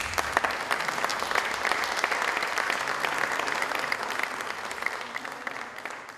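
Audience applauding a string ensemble at the end of a piece. The clapping breaks out sharply, slowly thins, and is cut off near the end.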